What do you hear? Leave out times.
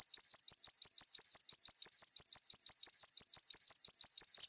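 White-eye (pleci) singing long runs of rapid, evenly repeated high 'wit wit' notes, each run opening with a higher note that slides down.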